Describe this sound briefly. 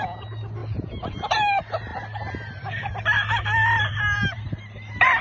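Roosters crowing over and over, with clucking between the crows.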